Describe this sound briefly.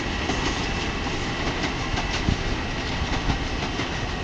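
Long Island Rail Road M7 electric multiple-unit train running past: a steady low rumble of wheels on the rails with a few faint clicks.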